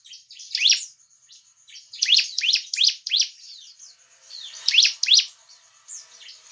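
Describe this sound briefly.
Bar-winged prinia (ciblek) singing fast, rattling trills.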